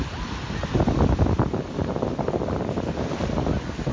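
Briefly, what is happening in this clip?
Sea surf breaking and washing in over shallow water, with strong wind buffeting the microphone in gusts.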